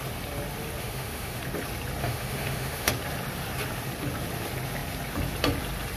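Pomfret curry simmering in a pan on the stove: a steady bubbling hiss as the gravy reduces. A few light clicks come through it, with two louder knocks near the end.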